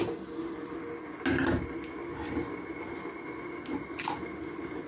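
Cookware being handled on a kitchen stove: a dull thud about one and a half seconds in and a sharper knock with a short metallic ring just after four seconds, over a steady faint hum.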